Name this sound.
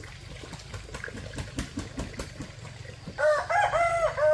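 rooster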